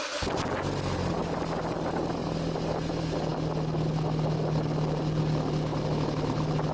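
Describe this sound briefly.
BMW Z4 sDrive20i's 2.0-litre turbocharged four-cylinder started from cold through its stock twin-tip exhaust.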